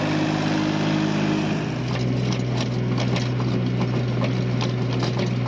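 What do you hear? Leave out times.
Pronar 320A tractor's diesel engine running steadily under load while driving a rotary tiller through the soil.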